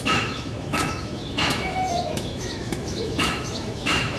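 A heavy curved chopping knife striking a palmyra palm fruit held in the hand, cutting away its tough husk. About six sharp chops come unevenly, half a second to a second apart, several with a brief ringing tone.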